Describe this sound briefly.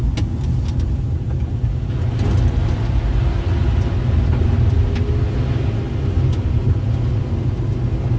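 A car driving, heard from inside the cabin: a steady low rumble of engine and tyres.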